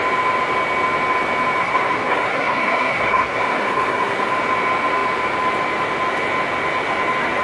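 Steady drone of running machinery, an even noise with a constant high-pitched whine over it.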